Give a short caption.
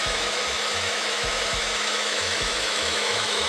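Personal bullet-style blender running steadily, blending watermelon cubes and ice into a slushy margarita, with a motor hum under the whirr.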